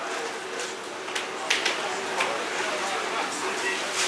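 Background hubbub of a busy indoor concourse: faint distant voices with a few short clicks and clatters.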